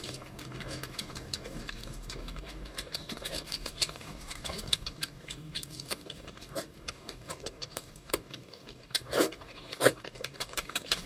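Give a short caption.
Close-miked eating sounds: wet chewing and lip-smacking on saucy chicken, a stream of irregular sticky clicks and smacks.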